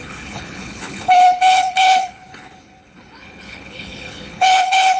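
Steam locomotive whistle sounding in short blasts, three close together and then two more about three seconds later, over the rumble of the train moving past.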